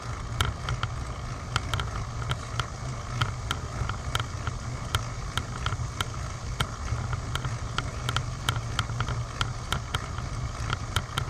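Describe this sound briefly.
Wind rushing over a bicycle-mounted action camera and tyre rumble as a road bike rolls along a paved road, with light ticks scattered throughout.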